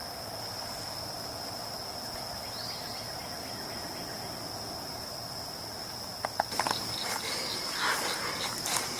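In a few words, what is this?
insects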